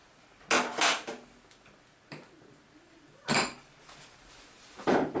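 Hard knocks and clatter of parts being handled on the lid of a prototype automated cooking machine as its food pusher is worked: a double knock about a second in, a sharp single knock a little past the middle, and a short cluster of knocks near the end.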